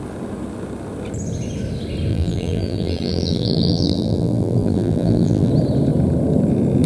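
A small songbird sings a high, jumbled phrase of several seconds, set against a steady low rumble that grows louder partway through.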